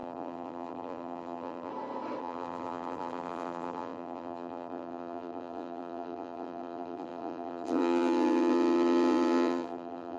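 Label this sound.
model boat sound module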